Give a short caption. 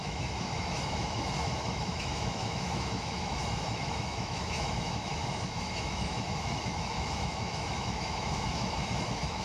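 Class 66 diesel-electric freight locomotive passing close by.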